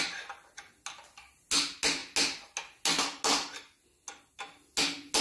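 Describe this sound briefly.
Hammer blows through a driver tube, seating a heated double-roller crankshaft timing gear on a Chevy 305 small-block's crankshaft.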